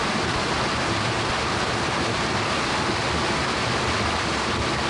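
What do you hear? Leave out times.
Steady rush of flowing water, an even wash of noise that does not change.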